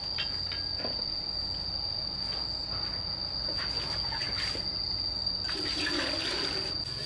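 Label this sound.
water splashing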